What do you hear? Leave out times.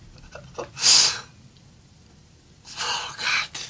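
A man crying behind his hands.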